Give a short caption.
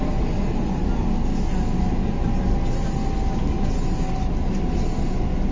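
Madrid Metro Serie 5500 train running, heard from inside the car.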